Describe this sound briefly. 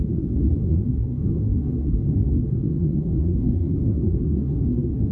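Boeing 757-200's jet engines at high power during liftoff and climb-out, heard inside the cabin as a loud, steady, deep rumble.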